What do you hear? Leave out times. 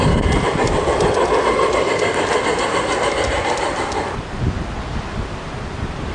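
Garden-scale model trains running on outdoor track, with many small clicks and knocks from the wheels over the rails. The sound changes abruptly several times as the shots change.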